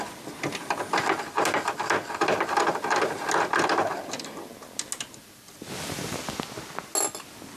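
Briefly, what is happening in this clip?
Irregular clicks, taps and knocks of a CD player's drive and parts being handled during a repair.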